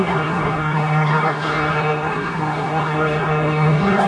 Carlisle Cathedral, Abbey St, Carlisle, UK - Bells of Carlisle Cathedral
Bells of Carlisle Cathedral, wind in nearby trees, some slight wind distortion on the microphone, people passing and chatting. Recorded with members of Prism Arts.
Cumbria, England, United Kingdom